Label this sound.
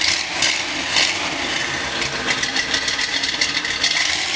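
car exhaust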